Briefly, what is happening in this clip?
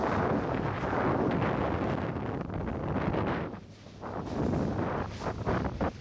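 Wind buffeting the microphone over the rush of choppy sea water along an inflatable boat's hull, with a steady low hum underneath.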